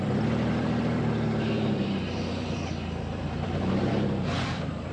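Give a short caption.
Engine of a 1993 Chevy S10 Blazer, a 4.3-litre V6, heard from inside the cab while driving a dirt trail. It runs steadily.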